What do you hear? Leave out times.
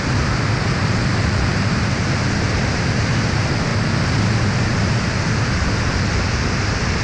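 Steady rush of wind over a camera mounted outside on the wing of an Aeroprakt A22 ultralight in cruise, with the aircraft's engine and propeller droning low and even underneath.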